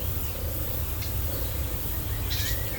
Lago di Martignano, Anguillara Sabazia RM, Italy - On a dusty road
Between Bracciano and Martignano lakes, in the old dried crater called "Stracciacappe".
Wind, distant planes and some occasional cyclist that passes on the track chatting. Lot of animals, mainly crows.
Using Clippy EM 272 into Tascam DR100 MKII hanged on tree branches (sort of AB stereo recording spaced approx. 1m)
No filter applied, just some begin/end trim
Lazio, Italia